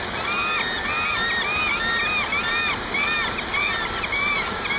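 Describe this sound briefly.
Gulls calling, many short rising-and-falling cries in quick succession over the steady rush of a shallow river riffle.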